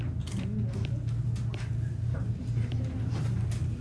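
Classroom room tone: a steady low hum under faint murmuring children's voices, with scattered small clicks and taps.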